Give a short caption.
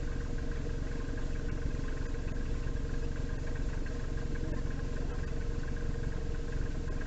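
A car engine running with a low rumble as the sedan backs out of the driveway.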